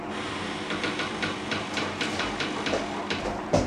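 A golden retriever wriggling in a wicker basket: a run of faint, irregular clicks and rustles, about four a second, with a low bump near the end.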